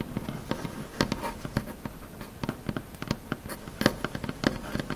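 Fingernails and fingertips tapping and scratching on a wooden tabletop: quick, irregular light taps, several a second, mixed with short scratches, all soft.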